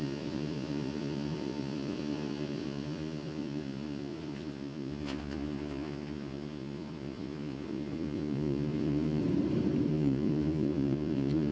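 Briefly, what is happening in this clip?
Airliner cabin noise during landing.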